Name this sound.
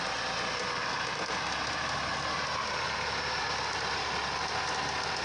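pickup engine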